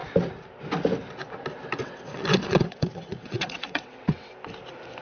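Steel drain-auger cable being pushed by hand into a kitchen drain pipe, scraping and knocking irregularly against the pipe and its fitting as it is worked down the line.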